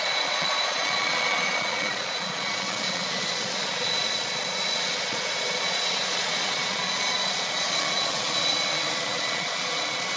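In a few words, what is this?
tractor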